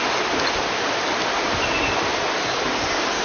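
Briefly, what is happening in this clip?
Steady rush of a flowing river.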